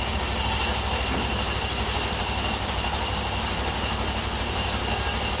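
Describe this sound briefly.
Diesel-powered band sawmill running, its blade cutting a teak plank: a steady high whine over the engine's low drone.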